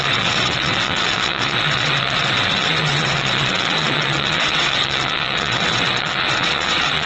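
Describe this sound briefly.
Gptoys Aviax F2C quadcopter's motors and propellers heard through its onboard camera's microphone: a loud, steady buzz whose pitch drifts up and down as the throttle changes, under a rush of wind noise.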